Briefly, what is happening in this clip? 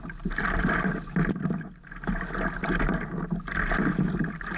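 Water slapping and sloshing against the nose of a stand-up paddleboard right at a board-mounted camera, a dense, irregular run of small splashes without let-up.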